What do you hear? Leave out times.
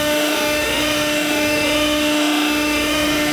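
Hydraulic baler's power unit, an electric motor driving the hydraulic pump, running with a steady hum, with a couple of light knocks from the machine being worked.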